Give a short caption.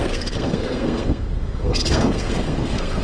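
Wind buffeting the microphone of a GoPro on a mountain bike descending a dirt singletrack, over the rumble of the tyres and the rattle of the bike on rough ground.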